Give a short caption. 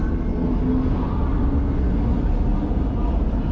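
Steady low rumble of a vehicle driving through city traffic along a street under an elevated rail line.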